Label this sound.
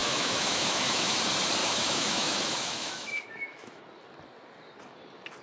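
waterfall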